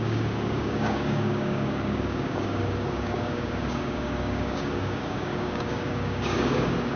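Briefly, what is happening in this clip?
Variable-speed electric drive of Preston-Eastin tank turning rolls running steadily, its motor and gearing giving a constant hum.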